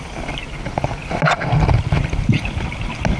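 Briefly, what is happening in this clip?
Scuba diver breathing through a regulator underwater.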